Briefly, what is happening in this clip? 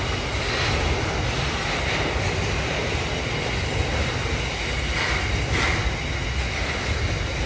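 Container wagons of a freight train rolling past on the rails, a steady low rumble broken by irregular clacks of wheels over rail joints.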